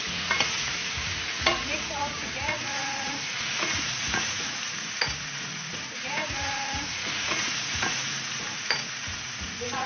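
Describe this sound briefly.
Shell-on shrimp frying in butter and oil with a steady sizzle, stirred and tossed with two wooden spatulas. A few sharp knocks come from the spatulas striking the pan.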